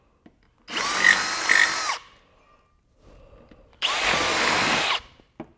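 Cordless drill with an 8 mm (5/16-inch) bit being run through a bolt hole in a motorcycle's metal rear frame, opening it up so larger bolts drop through. It runs in short bursts of a second or so with a steady motor whine: twice, then again just before the end.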